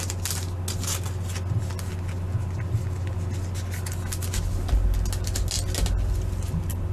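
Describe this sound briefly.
Hockey trading cards being handled and flipped through: scattered light clicks and rustles.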